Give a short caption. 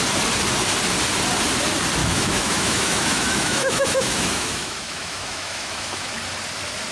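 Galgamaç waterfall's falling water, a steady rush.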